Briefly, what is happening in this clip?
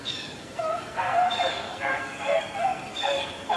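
Rabbit hounds baying as they run a rabbit track.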